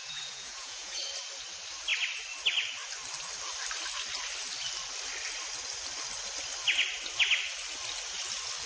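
Outdoor nature ambience: a steady high hiss of insects, with two pairs of short, high chirps about five seconds apart.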